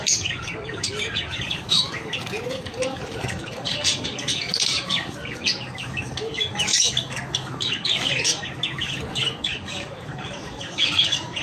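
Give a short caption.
Lutino Fischer's lovebirds calling in short, high-pitched chirps and squawks.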